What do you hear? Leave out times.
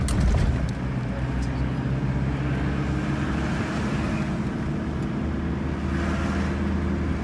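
Car engine running steadily under road noise, heard from inside the cabin as the vehicle drives along.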